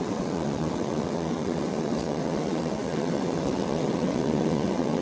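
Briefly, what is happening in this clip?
Ocean surf: waves breaking and washing through the shallows in a steady rushing wash, with wind buffeting the microphone.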